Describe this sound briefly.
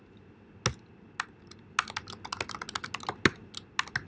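Typing on a computer keyboard.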